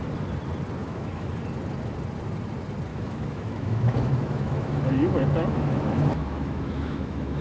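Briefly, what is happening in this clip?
Street traffic noise.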